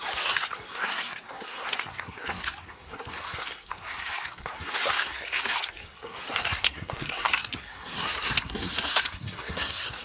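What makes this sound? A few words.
footsteps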